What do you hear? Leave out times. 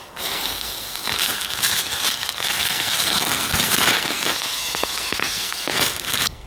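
Nylon stuff sacks and inflatable camping gear rustling and crinkling as they are handled, with scattered small clicks and knocks.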